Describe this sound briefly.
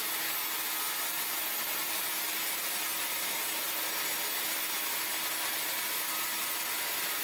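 Large log band saw ripping through a big log on its carriage: a steady cutting noise with a constant hum.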